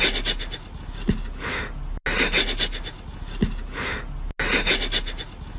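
An animal's breathy huff, with scratchy clicks and a soft knock just before it. The same short bit plays three times over, cut off abruptly each time.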